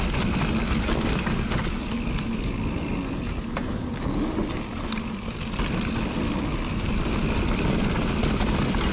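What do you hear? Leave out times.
Mountain bike riding fast down a dirt singletrack: a heavy rumble of wind on the microphone over the tyres rolling on dirt, with frequent small knocks and rattles from the bike over the bumps.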